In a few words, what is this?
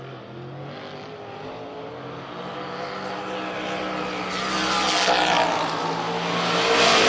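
race car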